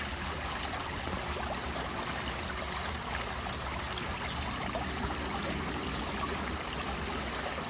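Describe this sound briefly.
Shallow stream flowing over a pebble bed and rippling around a few stones, a steady rush of running water.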